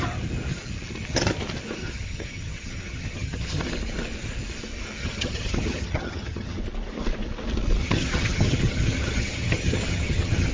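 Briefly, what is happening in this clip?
Bicycle being ridden on a rough trail: a heavy low rumble of wind on the microphone, with the bike rattling over bumps and scattered sharp clicks from its freewheel and drivetrain.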